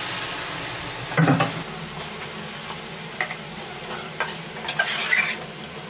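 Water poured into a hot steel kadai of fried onion-and-spice paste sizzles, the hiss fading over the first second or two as it settles. A steel spatula then stirs and scrapes the gravy, knocking against the pan a few times, loudest about one and a half seconds in and again in a cluster near the end.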